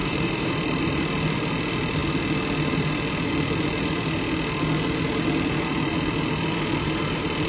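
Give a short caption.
Beef frying in a pan on a gas stove, a steady sizzling hiss over a constant low mechanical hum.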